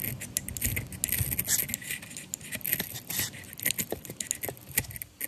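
Knife tip scraping and picking at the plastic inside a PC fan's rotor hub, cutting out a small molding tag that was catching on the stator: a faint, irregular run of scratchy ticks. The plastic sounds to the repairer like fiber-reinforced plastic.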